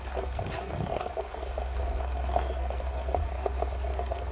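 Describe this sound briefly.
Hot water running from a samovar's tap in a thin steady stream into the strainer of a glass teapot.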